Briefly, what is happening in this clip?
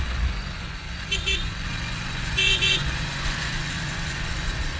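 2015 Ducati Multistrada's L-twin engine running on the move, its pitch rising and falling with the throttle, under heavy wind rumble on the camera microphone.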